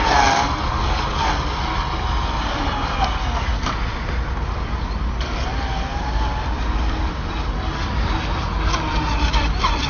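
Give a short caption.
Joysway Bullet RC speedboat's electric motor whining, its pitch rising and falling as the throttle changes while it runs over choppy water, under a steady low rumble of wind on the microphone.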